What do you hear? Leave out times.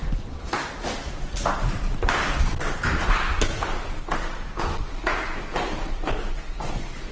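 A white PVC door being opened, its handle and frame clicking.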